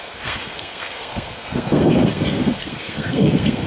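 Wind buffeting the microphone in irregular low rumbling gusts from about two seconds in, with a few faint, high bird chirps.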